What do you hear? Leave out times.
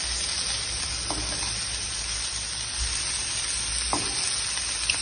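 Onion masala sizzling in a stainless steel frying pan.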